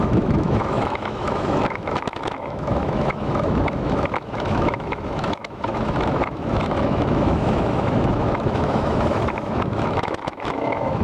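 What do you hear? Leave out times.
Bicycle rolling along a paved path: continuous rumble and rattle with frequent knocks over bumps in the surface.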